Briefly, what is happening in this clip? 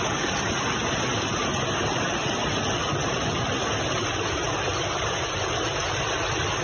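Rocky mountain stream rushing and splashing over boulders in small cascades, a steady, even wash of running water.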